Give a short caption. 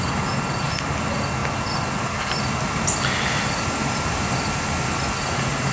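Outdoor garden background: a steady low hum with a faint constant high tone, and a few brief, faint high chirps scattered throughout.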